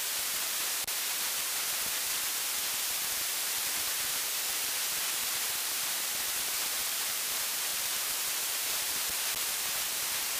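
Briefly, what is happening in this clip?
Loud, even static-like hiss, strongest in the high range, that never changes in level and shows no separate knocks, voices or tones.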